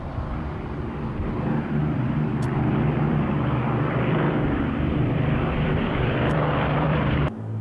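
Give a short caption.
Two Avro Lancaster bombers passing overhead, their four-engined Merlin V12 drone steady.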